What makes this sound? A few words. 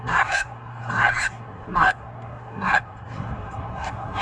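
goose call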